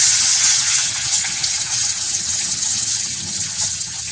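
Beaten eggs sizzling in hot melted butter in a nonstick frying pan as they are poured in and stirred with a silicone spatula. A steady high sizzle that slowly eases off.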